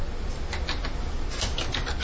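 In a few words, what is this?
computer keyboard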